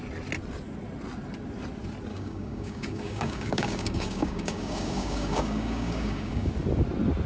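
Low rumble of a road vehicle swelling as it passes, with a few sharp clicks partway through.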